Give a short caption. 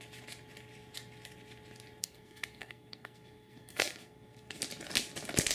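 Foil booster pack wrapper of Magic: The Gathering cards crinkling as it is handled and opened by hand, in irregular bursts with quieter gaps between them.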